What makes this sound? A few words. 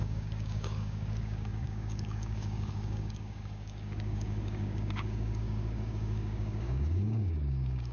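car engine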